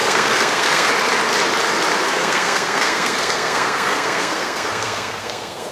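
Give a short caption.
Audience applauding.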